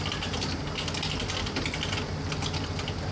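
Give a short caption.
Typing on a computer keyboard in bursts of quick clicking.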